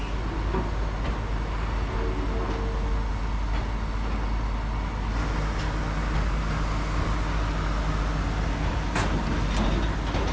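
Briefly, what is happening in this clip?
A heavy diesel engine running steadily, with scattered sharp knocks.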